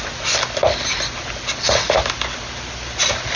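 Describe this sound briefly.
Leather being worked by hand.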